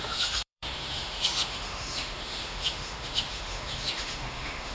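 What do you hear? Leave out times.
Owl chicks in a nest box giving many short, high-pitched chirping calls while an adult owl feeds them: begging calls for food.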